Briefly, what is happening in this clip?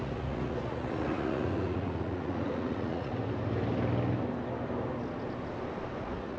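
Royal Navy AW159 Wildcat helicopter heard at a distance.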